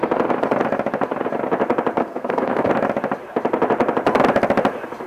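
Rapid automatic gunfire in long bursts of about a dozen shots a second, broken by two short pauses.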